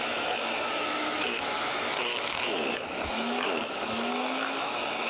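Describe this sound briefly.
Electric garden shredder chewing through bamboo trunks with freshly changed blades: loud grinding and cracking, its motor note dipping and recovering again and again as each trunk bites.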